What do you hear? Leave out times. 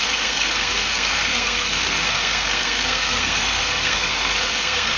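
Vibratory bowl feeder for hex bolts running: a steady low hum under a constant hiss of the bolts vibrating in the stainless steel bowl.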